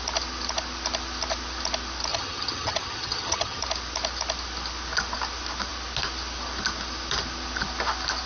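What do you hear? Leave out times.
Computer keyboard keys and mouse buttons clicking as shortcuts and selections are worked in 3D modelling software.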